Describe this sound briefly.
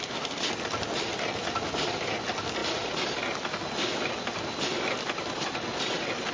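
Instant-noodle packaging line machinery running: a steady mechanical din from the film-fed wrapping machine and conveyors.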